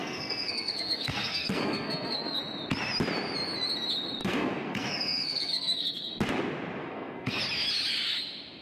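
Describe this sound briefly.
Fox Fireworks Sonic 5-inch whistling canister shells firing one after another.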